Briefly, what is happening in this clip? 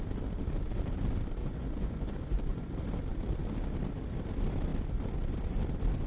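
Kawasaki motorcycle at a steady cruise on the open road, its engine and road noise mixed with wind rushing over the microphone.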